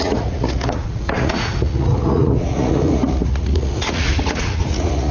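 A wood chisel prying and levering the cut pieces of a hardwood floorboard out of the floor: irregular knocks, splintering and wood scraping on wood.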